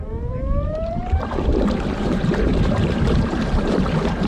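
Small electric motor on a kayak whining steadily upward in pitch as it spins up. About one and a half seconds in it gives way to water rushing and splashing along the hull as the kayak gets moving.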